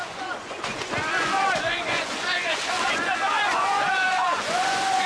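A group of boys yelling and shouting while thrashing and splashing in water, the overlapping yells building up about a second in, with one long held shout near the end.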